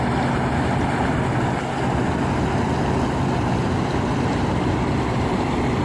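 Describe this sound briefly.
Fast-flowing floodwater rushing and swirling into a whirlpool at the bank, a steady rushing noise with a low hum underneath.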